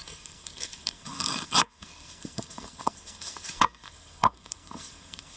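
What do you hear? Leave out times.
Knife strikes on a round wooden cutting board as garlic, lemongrass and other soup aromatics are chopped: single sharp knocks at irregular intervals, sometimes two or three close together.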